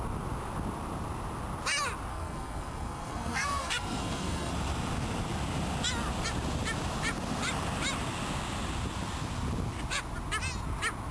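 Gulls calling over a steady low rush of surf and wind: short, scattered cries at first, then a quick run of several calls near the end.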